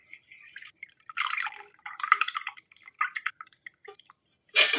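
Hand swishing through soaked rice in a metal bowl of water and lifting out handfuls of wet rice, water dripping and splashing off them, with a louder splash near the end.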